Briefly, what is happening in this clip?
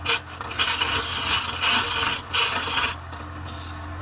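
A hand-held turning gouge cutting a spinning block of wood on a lathe: a steady scraping hiss of shavings peeling off, broken several times by short pauses where the tool comes off the wood. A steady low hum from the lathe runs underneath.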